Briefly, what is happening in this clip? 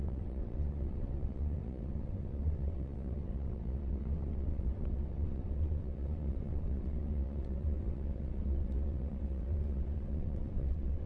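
Airbus A321 airliner's jet engines and rolling wheels heard from inside the cabin during the takeoff roll.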